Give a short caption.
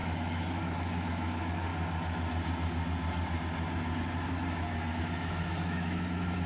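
Kubota B2710 compact tractor's three-cylinder diesel running steadily under load as it drives across a lawn with its 72-inch belly mower deck down.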